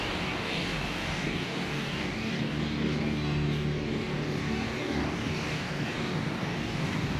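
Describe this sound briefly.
Road traffic noise, vehicle engines running steadily.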